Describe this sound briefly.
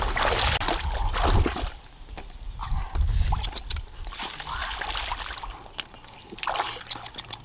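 Muddy shallow water splashing and sloshing as someone wades through it, in irregular bursts.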